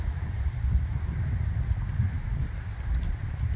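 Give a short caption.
Wind buffeting a phone's microphone outdoors, an uneven low rumble that rises and falls, with a faint steady high tone behind it.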